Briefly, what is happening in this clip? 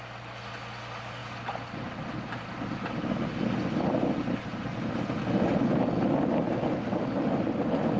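Truck-mounted well-drilling rig's engine running with a steady hum.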